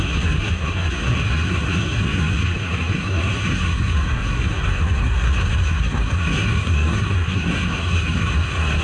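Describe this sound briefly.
Suzuki Bandit 1250S inline-four motorcycle engine running at road speed under heavy, steady wind rush on the microphone. The engine note rises slowly a few times as the bike accelerates.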